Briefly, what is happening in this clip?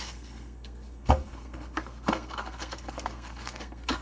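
A Topps Tier One baseball card box being opened: a knife cutting through the packaging, a foil-wrapped card pack crinkling, and cards being handled.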